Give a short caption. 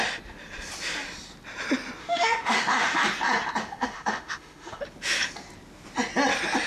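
Hearty adult laughter in four or so bursts of rapid ha-ha-ha pulses, with short pauses between.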